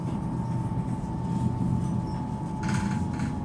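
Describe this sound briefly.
Solaris Urbino 12 III city bus heard from the passenger cabin: its DAF 9.2-litre six-cylinder diesel drones steadily under a loud whine from the ZF Ecomat six-speed automatic gearbox.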